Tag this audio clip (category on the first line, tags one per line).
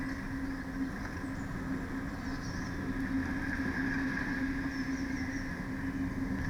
Soundscapes > Nature
field-recording
artistic-intervention
soundscape
sound-installation
weather-data
modified-soundscape
raspberry-pi
data-to-sound
natural-soundscape
phenological-recording
Dendrophone
alice-holt-forest
nature